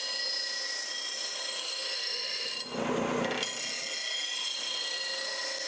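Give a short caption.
Steel lawn tractor mower blade being ground against the wheel of a JET bench grinder: a steady hissing grind in two long passes.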